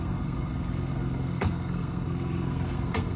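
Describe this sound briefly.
Construction machinery engine running steadily.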